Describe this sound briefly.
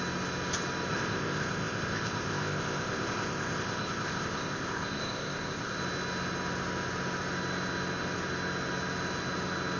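Japanese JNR Class C57 steam locomotive C57 1 standing with steam up.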